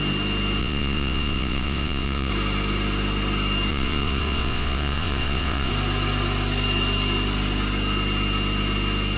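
Haas CL-1 CNC lathe spindle running at a steady speed: an even motor whine over a low hum.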